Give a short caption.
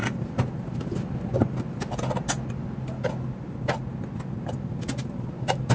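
A spoon scraping and clacking against a nonstick saucepan as cooked rice is scooped out into aluminium trays, many short scrapes and taps over a steady low hum.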